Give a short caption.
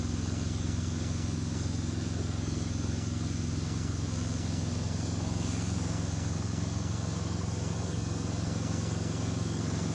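A small engine running steadily at an even speed without pause.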